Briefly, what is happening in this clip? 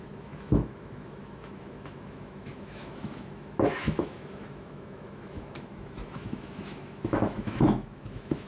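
Hardcover manga books being handled and set down on a hard surface: a series of dull knocks and taps, some single and some in quick clusters.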